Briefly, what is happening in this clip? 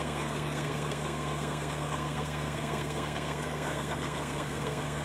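Shibaura tractor's diesel engine running steadily under load, driving a rotary levee builder whose spinning drum churns and throws wet mud to form a paddy bund.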